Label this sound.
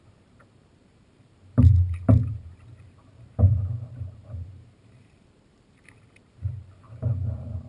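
paddle boat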